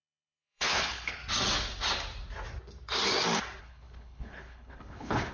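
Plastic underbody panel of a Tesla being worked loose and pulled down from the car's underside, scraping and rattling against the body in several bursts. The loudest burst comes a little past three seconds in, and a shorter one comes near the end.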